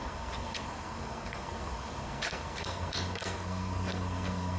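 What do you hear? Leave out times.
Putty knife scraping across a wooden board as Bondo body filler is mixed with its hardener: short scrapes and taps.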